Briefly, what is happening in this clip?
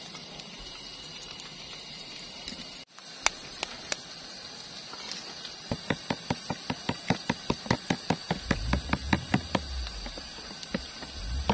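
A steady hiss.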